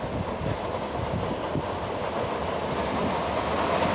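Electric multiple-unit passenger train passing on the rails with a steady rumble of wheels and running gear, growing louder as it comes closer.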